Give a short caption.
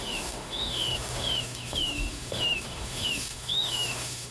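Attwater's prairie-chicken chicks peeping.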